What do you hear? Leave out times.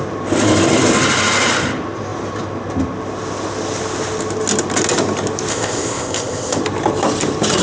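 Glass-front drinks vending machine dispensing a bottle.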